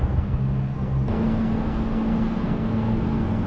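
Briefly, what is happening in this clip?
Tour boat's engine running steadily under way, a low hum over rushing wind and water noise.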